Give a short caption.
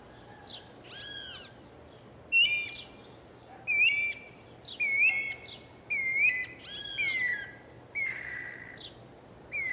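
Guira cuckoo calling.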